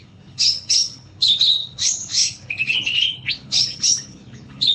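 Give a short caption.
Cucak mini bird singing at length in rapid high chirps and trills, near-continuous with only short pauses, with other small aviary birds chirping alongside.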